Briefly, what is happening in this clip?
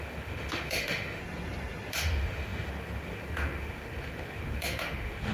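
Push buttons on an automatic chicken coop door's control panel clicking as they are pressed, about a dozen single and paired clicks at irregular intervals over a faint low rumble.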